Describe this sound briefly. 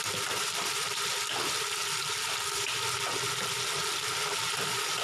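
Onions, tomatoes and chillies sizzling in hot oil in an aluminium pot, with a steel spoon stirring and giving short scattered clicks against the pot.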